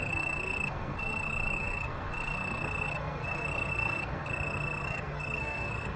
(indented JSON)
{
  "title": "Hořejší nábřeží, Chirping Smíchov",
  "date": "2008-09-05 13:10:00",
  "description": "Smichov is full of cars all the time. There are two big arteries of traffic with thousands cars just passing through. Smichov is literally enclosed by cars and traffic noise. When I use to go to the Smichov’s riverside, close to the Railway Bridge, I have to pass one of the traffic corridors. There is a small\natural beach just next to the road. I’ve recorded chirping of small cricket, compeeting in the bushes with the sound of cars passing by, just one meter from there.",
  "latitude": "50.07",
  "longitude": "14.41",
  "altitude": "190",
  "timezone": "Europe/Prague"
}